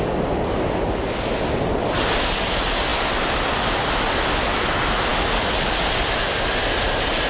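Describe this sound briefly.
Loud, steady rush of freefall wind buffeting the camera's microphone.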